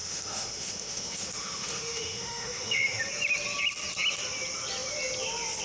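Steady high-pitched drone of insects such as crickets, with a run of short bird chirps about two and a half to four seconds in.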